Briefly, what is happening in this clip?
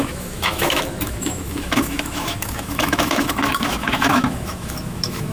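Plastic parts of a top-load washing machine knocking and clicking as the tub's top ring and cover are handled and lifted off: scattered light clicks and knocks.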